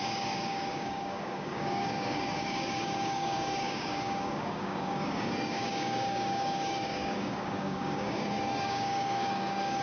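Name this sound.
vacuum cleaner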